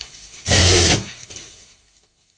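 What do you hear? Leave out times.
Cloth lined with woven plastic sacking being handled and smoothed: crinkly rustling and rubbing in about seven short loud bursts with softer scraping between them.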